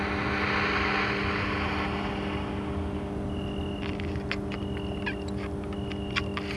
Maribor, Slovenia - Free clarinet jamming with cricket and transformer
No processing, just raw sounds from abused clarinet along with a cricket and electric transformer station and some traffic.